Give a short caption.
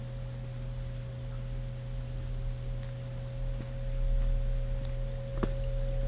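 Steady hum with a constant higher tone held over it, and a few faint clicks.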